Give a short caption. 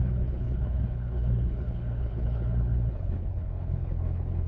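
Kawasaki Ninja 1000SX's inline-four engine running while under way.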